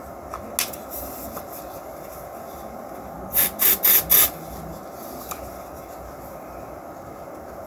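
Deodorant being applied under the arm: four quick scratchy rubbing strokes close together about three and a half seconds in, after a single click about half a second in.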